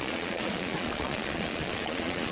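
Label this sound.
stream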